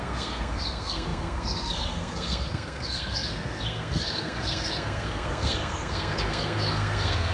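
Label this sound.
birds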